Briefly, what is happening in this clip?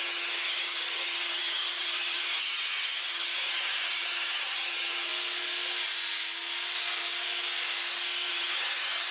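Corded electric dog grooming clippers running steadily as they are drawn through a cocker spaniel's coat: a constant motor hum over a hiss, its pitch sagging briefly a couple of times as the blades meet the hair.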